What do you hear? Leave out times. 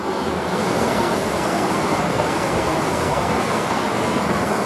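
ICE 3 high-speed trainset passing at speed.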